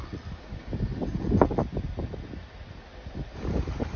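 Wind buffeting the microphone outdoors: a gusty, uneven low rumble.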